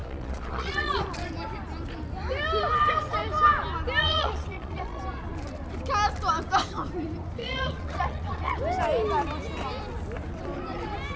Recording from a bench in the park - contains mostly children's screams during playtime.
ORTF recording made with Sony D-100